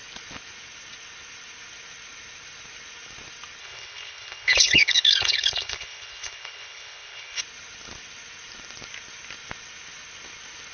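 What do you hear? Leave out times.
Plastic spoon scraping baby food purée from small plastic tubs and spooning it into a plastic popsicle mould: scattered soft clicks and wet squelches.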